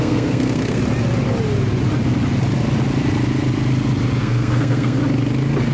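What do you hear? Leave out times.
ATV engine running steadily as it is ridden, a continuous loud drone.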